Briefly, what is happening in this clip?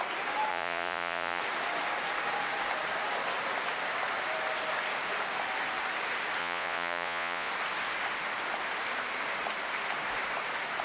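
Large opera-house audience applauding steadily, with scattered voices calling out above the clapping.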